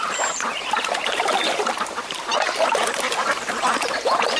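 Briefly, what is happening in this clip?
A family of mute swans and their cygnets feeding on the water: continual splashing and dabbling of bills, with soft waterfowl calls and a few short high bird chirps.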